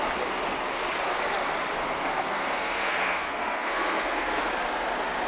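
Steady rushing noise of road traffic, with no pauses. A faint high, steady two-note tone comes in near the end.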